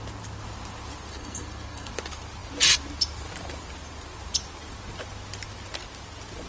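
A chickadee at a wooden seed feeder: a brief flutter about two and a half seconds in as it lands, then scattered light taps and clicks as it pecks at the seed. A low steady hum runs underneath.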